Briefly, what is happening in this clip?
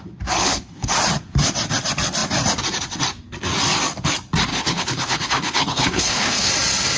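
Variable-speed power tool with a nylon brush scrubbing the old crumbling foam backing off a car headliner board, a steady rubbing, abrasive sound.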